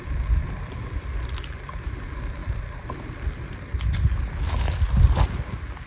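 Wind buffeting an outdoor microphone as an uneven low rumble, over a faint steady rush, with a few light clicks about four to five seconds in.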